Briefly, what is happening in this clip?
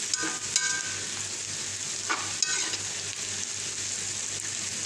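Sliced onions frying in oil in a non-stick pan, with a steady sizzle.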